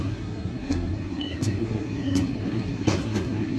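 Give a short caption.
Freight wagons of a container train rolling past at close range.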